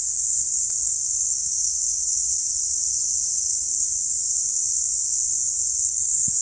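Steady, high-pitched drone of insects, with a faint low rumble underneath.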